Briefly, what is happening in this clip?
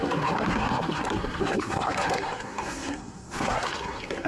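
Water splashing and dripping around a small boat being paddled.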